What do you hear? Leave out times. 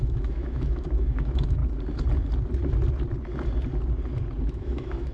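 Mountain bike ride on a dirt trail: wind buffeting the microphone and tyres rolling over the ground make a steady low rumble, with scattered clicks and rattles from the bike over rough spots.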